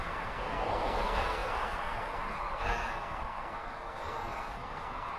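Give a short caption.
Wind rushing over a GoPro's microphone on a moving road bike, with a low rumble, tyre and road noise, and cars passing on the road alongside.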